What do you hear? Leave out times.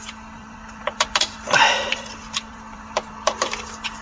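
A pick prying at the plastic clip tabs of a PCV valve cover: a string of small clicks and taps.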